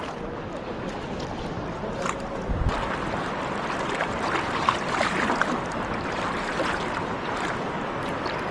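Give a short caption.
Sea kayak moving over calm sea: paddle blades splashing and dripping, and water lapping and trickling along the hull.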